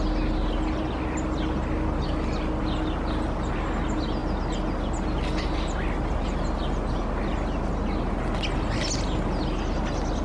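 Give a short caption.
Small birds calling and chirping in short, scattered notes, from a mixed flock of songbirds feeding on the ground, over a steady background hum.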